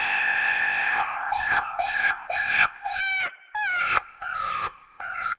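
Donkey braying loudly and close: one long held note, then a run of about seven short, rhythmic hee-haw calls, each sliding down in pitch.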